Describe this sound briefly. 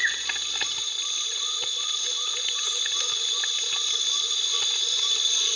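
Chirping insects.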